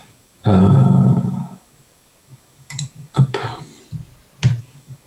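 A drawn-out spoken 'euh' about half a second in, then several faint, scattered clicks of a computer mouse in the last three seconds.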